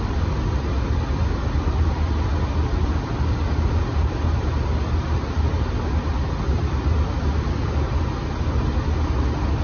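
Boeing 737 MAX cabin noise in flight: a steady low rumble of the CFM LEAP-1B engines and airflow with an even hiss and a faint steady whine, heard during the climb through cloud.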